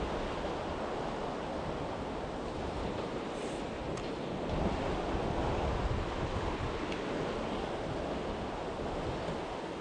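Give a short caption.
Steady rushing of water, like waves washing in, with wind buffeting the microphone.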